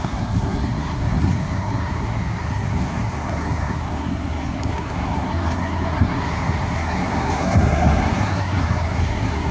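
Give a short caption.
A China Railway HXD3C electric locomotive and its passenger coaches approaching and rolling past on station tracks as the train arrives.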